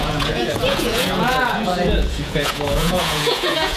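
Untranscribed voices talking throughout, over the scraping and rustling of a cardboard gift box being opened by hand and its packing being pulled at.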